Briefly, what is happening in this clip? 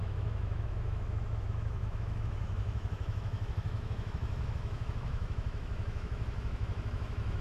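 Scooter riding along, its small engine running steadily under a low, rough rumble of wind on the microphone.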